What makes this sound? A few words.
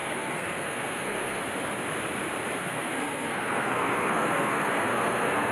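stream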